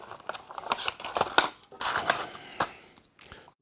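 Clear plastic blister packaging crackling and crinkling as it is pulled off the cardboard backing card and the action figure is taken out of it, a run of irregular rustles and sharp clicks.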